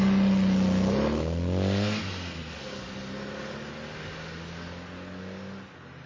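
A machine motor running with a loud, steady hum. Its pitch slides upward about a second in, then it carries on at a lower level and fades near the end.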